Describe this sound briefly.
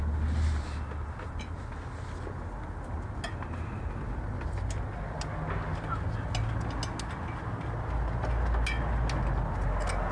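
17mm spanner clinking against the injector pipe union nuts as they are undone on a 1.9 diesel engine.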